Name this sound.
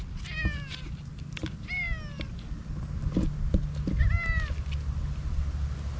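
cat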